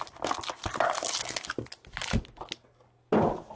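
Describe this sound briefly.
A trading-card box being torn open and foil card packs crinkling and tearing as they are pulled out and ripped open.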